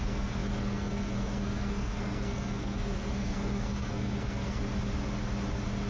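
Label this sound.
machine hum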